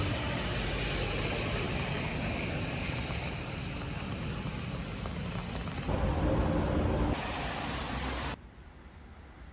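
Steady street traffic noise, loud and hissy, with sudden jumps in level. It drops abruptly to a much quieter hiss about eight and a half seconds in.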